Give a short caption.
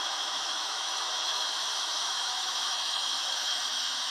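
A steady, loud motor-like whirring noise with no deep rumble.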